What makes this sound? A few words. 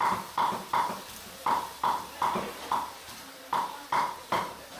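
knocking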